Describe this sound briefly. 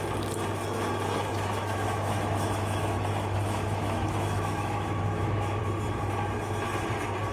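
Electric meat grinder running steadily, its motor giving a constant hum with a whirring, grinding noise over it.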